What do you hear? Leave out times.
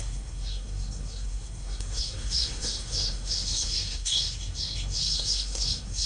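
House sparrow chirping.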